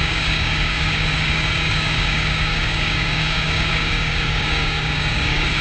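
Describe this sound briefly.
Kawasaki Ninja 650's parallel-twin engine running at a steady cruise, its pitch holding even throughout, under a steady rush of wind and road noise over the bike-mounted microphone.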